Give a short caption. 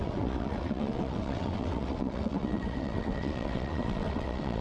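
Manx Electric Railway vintage electric tramcar running along the narrow-gauge line, a steady rumble and rattle of wheels on rail with clickety-clack over the track.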